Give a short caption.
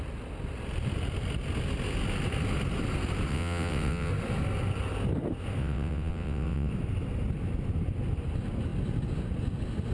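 Wind rushing over the microphone of a camera mounted on a moving bicycle.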